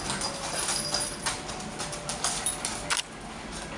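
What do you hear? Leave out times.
Small dogs play-fighting.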